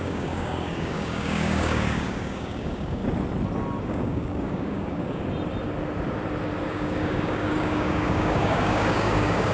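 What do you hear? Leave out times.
Engines of barges and small motor boats running as they travel along the canal.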